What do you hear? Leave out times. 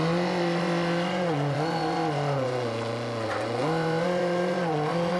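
Telehandler's diesel engine running, its pitch rising and falling again and again as the hay grapple and boom are worked.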